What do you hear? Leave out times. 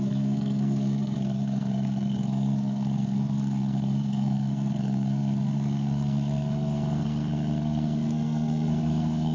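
MH-1 helicopter's engine and main rotor running at a steady high RPM, held steady for blade tracking.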